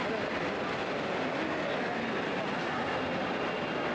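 Crowd hubbub: many overlapping voices over a steady, dense background noise, with no single voice standing out.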